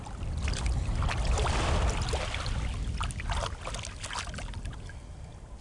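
Shallow seawater lapping and splashing around a baby's hands and feet as he paddles and pats at it, under a steady rumble of wind on the microphone.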